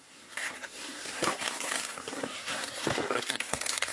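Plastic accessory bags crinkling and rustling as they are handled, an irregular run of small crackles that grows busier about half a second in, with a louder cluster of crackles near the end.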